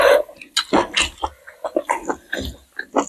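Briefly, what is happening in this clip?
Close-miked eating sounds: chewing, lip smacks and wet mouth clicks as a mouthful of rice, pork and fried green chilli is eaten by hand, in a quick irregular run of short sharp strokes.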